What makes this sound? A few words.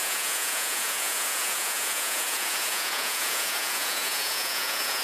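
rocket engine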